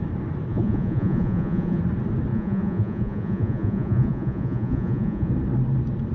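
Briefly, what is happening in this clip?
Steady low rumble of road noise inside a car's cabin while it drives at freeway speed.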